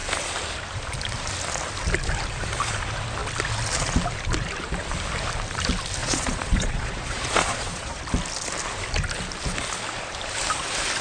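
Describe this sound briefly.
Canoe paddle strokes dipping and splashing in the water at an irregular pace, with wind rumbling on the microphone.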